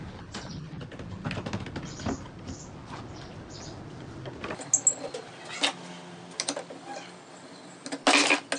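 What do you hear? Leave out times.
Pine frame pieces of a wooden folding chair knocking and clicking as they are handled and fitted.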